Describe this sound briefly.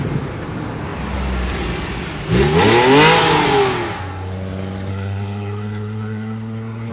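Sports and classic cars accelerating past one after another, their engines rising in pitch as they pull away.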